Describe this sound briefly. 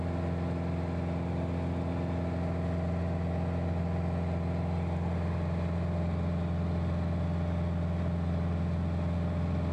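Piper Warrior's four-cylinder Lycoming piston engine and propeller running steadily in flight, heard as a loud, even drone from inside the cabin.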